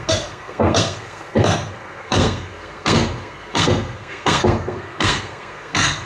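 Wooden spatula knocking against the bottom of a kadai about once every three-quarters of a second as fried potatoes and peas are pressed and crushed in it.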